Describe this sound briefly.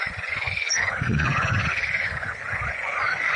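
A dense, continuous chorus of frogs croaking in a reed marsh, many calls overlapping.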